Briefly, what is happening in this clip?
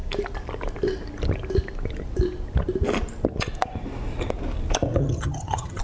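Continuous crunching and chewing of dry, sesame-crusted brown biscuits, mixed with crackling as pieces are broken apart by hand.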